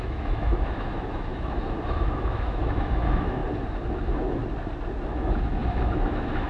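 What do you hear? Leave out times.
Wind buffeting the microphone over water rushing and splashing along the hull of an RS600FF sailing dinghy moving through chop, with an occasional knock.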